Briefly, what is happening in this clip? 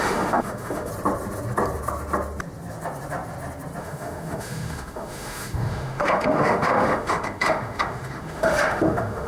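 Workshop tool work.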